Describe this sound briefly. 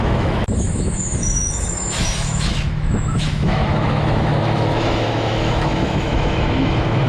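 Garbage truck running and on the move, its engine droning steadily.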